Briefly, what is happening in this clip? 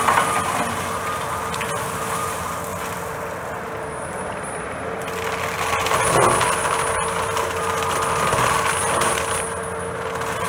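John Deere compact track loader with a forestry mulcher head running, its spinning drum giving a steady whine while it grinds Brazilian pepper tree brush into mulch, the noise swelling and easing as it bites into the wood.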